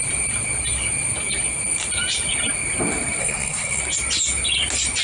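Steady high-pitched drone of insects, with birds chirping from about four seconds in and a couple of short, sharp clicks.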